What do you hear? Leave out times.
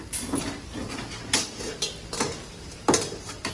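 Metal tongs and a ladle clanking against steel karahis and their domed lids, in quick irregular strikes as lids are lifted and the cooking meat is turned.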